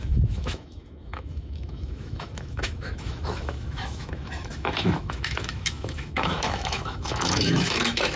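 Labradoodle puppy worrying a plastic scrub brush on stone paving: the brush scrapes and knocks on the stone amid the puppy's panting and growly play noises, which get busier and louder from about six and a half seconds in.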